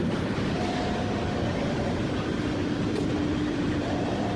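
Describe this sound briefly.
PHILICAM 1325AD-8ATC automatic-tool-change CNC router running, its gantry and spindle head moving, with a steady machine noise and a low hum.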